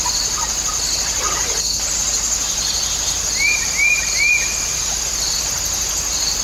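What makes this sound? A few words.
insects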